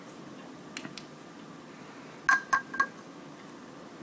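A tall drinking glass clinking: four quick, sharp taps with a brief ring, starting about two and a half seconds in, the first the loudest. Two faint ticks come a second or so earlier over quiet room tone.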